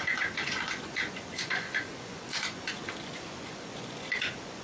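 Small hard clicks and taps, a quick run in the first two seconds and then a few scattered ones, as an Allen wrench is worked to drive the screw up through an AK pistol grip into the receiver.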